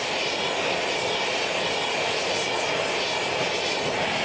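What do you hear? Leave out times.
Gas torch flame hissing steadily as it heats a steel steering arm so it can be bent.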